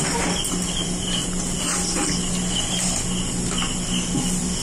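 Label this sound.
cricket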